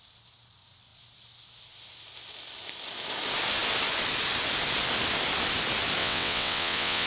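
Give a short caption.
Rocket candy (sugar propellant) motor with a 3/8-inch core and 1/8-inch nozzle throat burning on a static test.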